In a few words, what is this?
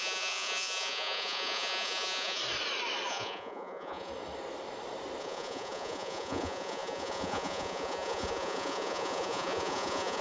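miter saw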